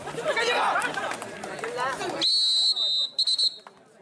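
Players and spectators shouting during a kabaddi tackle, then a referee's whistle about halfway through: one long blast followed by a couple of short blasts, calling the raid over after the raider is tackled.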